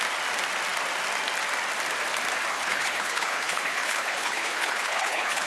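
Large stadium crowd applauding: a dense, steady clatter of thousands of hands, with single sharp claps close by standing out.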